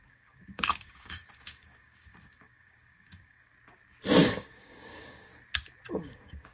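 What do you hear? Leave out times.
Small metal parts of a Springfield Armory 1911 DS Prodigy pistol clicking and clinking as they are handled and set down, in scattered knocks with a few louder clanks.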